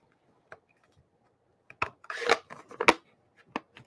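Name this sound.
ink pad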